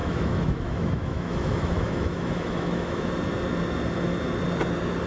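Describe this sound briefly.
SEPTA Kawasaki light-rail trolley rolling slowly past on street track, with a steady low hum of its running gear and equipment.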